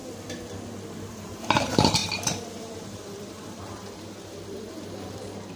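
Stainless steel slotted ladle clinking against a perforated steel bowl as freshly fried cauliflower bajjis are tipped in: a short cluster of clinks about two seconds in, over a faint steady background noise.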